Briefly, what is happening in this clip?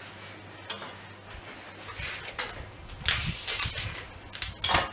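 Plastic cling film crinkling in a series of short rustles as it is pulled off a foam meat tray, with a knock as the tray and the raw beef are handled on a wooden cutting board.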